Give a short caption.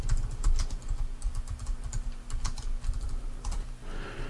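Typing on a computer keyboard: an irregular run of faint, quick key clicks as a short name is typed in.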